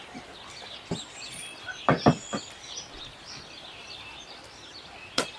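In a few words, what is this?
frying pan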